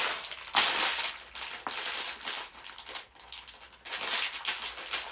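Plastic bags of Lego pieces crinkling and rustling as they are rummaged through to find a piece, in uneven bursts with a louder crackle about a second in and a short lull past the middle.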